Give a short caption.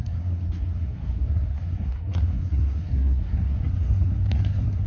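Low, steady rumble of a car engine idling.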